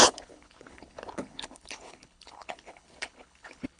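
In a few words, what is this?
eating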